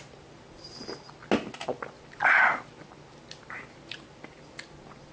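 Mouth and drinking sounds of a man drinking beer from a can: small wet clicks and smacks, one sharp click about a second in, and a short breathy sound just under two and a half seconds in.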